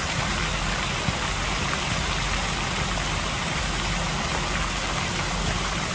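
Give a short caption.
Fountain jets in a lake splashing onto the water: a steady hiss of falling spray, with a low rumble underneath.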